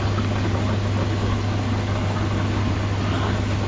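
Steady low electrical hum with an even hiss, from a reef aquarium's pumps and circulating, bubbling water.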